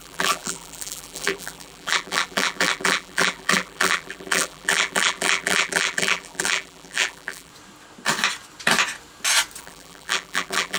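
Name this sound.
frying meat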